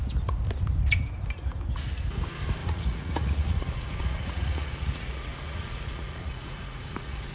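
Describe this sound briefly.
Wind rumbling unevenly on the phone's microphone on an open tennis court.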